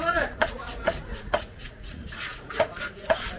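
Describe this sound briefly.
Heavy broad-bladed knife chopping cobia fillet into chunks on a wooden block.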